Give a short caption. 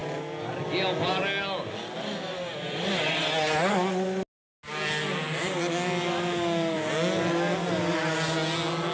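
Two-stroke underbone racing motorcycles pass one after another at full throttle, their high-pitched, buzzing engines rising and falling in pitch as they rev.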